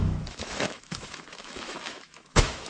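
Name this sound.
UTV; deer feeder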